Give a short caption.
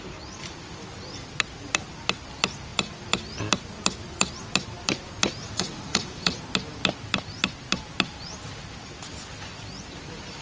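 Small hatchet knocking a wooden peg into sandy ground.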